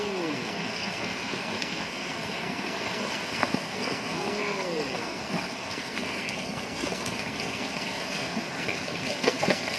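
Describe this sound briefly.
Water buffalo herd wading out of shallow river water onto sand: splashing and a steady wash of water.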